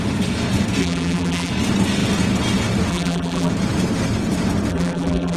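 Ring die feed pellet mill running under load, a loud, steady mechanical drone with a strong low hum as its motor and die press feed into pellets.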